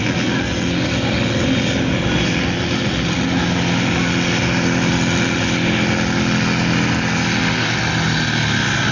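John Deere pulling tractor's diesel engine running flat out under full load as it drags the weight sled down the pulling track, a loud, steady drone.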